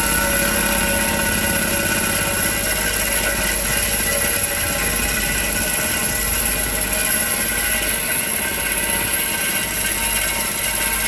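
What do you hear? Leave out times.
Hydraulic hammer on a Cat 308 mini excavator driving a manta ray earth anchor's driving rod into the ground: a loud, steady, rapid hammering over the excavator's engine under load.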